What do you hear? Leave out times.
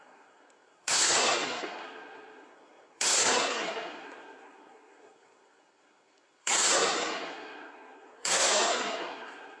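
Riley Defense RAK47C, an AK-47 in 7.62×39, fired as single shots.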